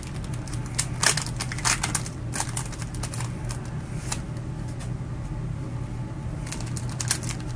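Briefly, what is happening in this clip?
Trading-card box and wrapper being opened by hand.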